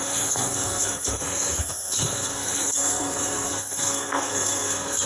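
Rice being toasted in hot oil in a stainless steel pot with diced capocollo, sizzling softly, while a wooden spoon stirs and scrapes against the pot in irregular scrapes and knocks. This is the toasting stage of a risotto.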